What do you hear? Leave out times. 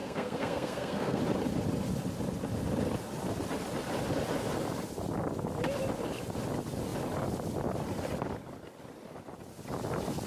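Sled sliding fast down a packed-snow run: a continuous scraping hiss of the sled on snow, mixed with wind buffeting the microphone.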